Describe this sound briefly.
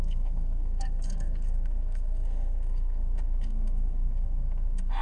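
Mouth sounds of eating bakso meatball soup, chewing and spooning it in, with many small clicks of a metal spoon and of chewing scattered through.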